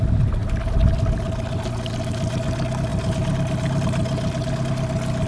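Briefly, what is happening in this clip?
Yamaha 9.9 outboard motor running steadily at slow trolling speed, with a constant whine over its low drone, and water washing along the boat's hull.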